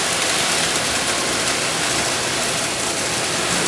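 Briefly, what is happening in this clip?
N scale model trains running on Kato Unitrack: a steady hiss of rolling wheels and motors.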